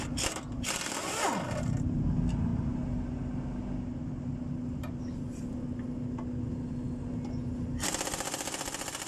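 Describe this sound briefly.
Air impact wrench hammering on the bolts of a truck's clutch pressure plate, loosening them to take the clutch off.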